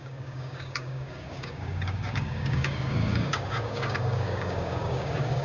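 Spanner working a bolt loose on the air-filter bracket, giving irregular sharp metallic clicks over a steady low hum.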